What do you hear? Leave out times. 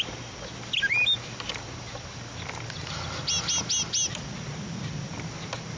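Northern mockingbird singing: loud runs of rapid high chirps, each kind of phrase repeated several times before it switches to a new one.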